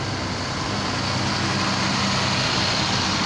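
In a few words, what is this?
bus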